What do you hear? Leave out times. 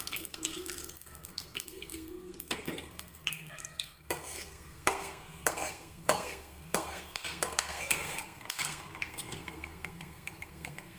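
Whole spices sizzling in hot oil in a steel kadai, with a steel ladle clicking and scraping against the pan.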